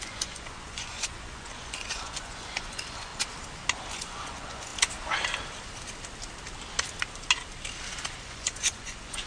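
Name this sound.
hand saw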